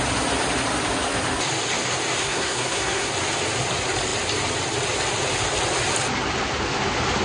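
Small waterfall pouring off a rock ledge and splashing into a shallow pool, a steady rushing hiss of falling water.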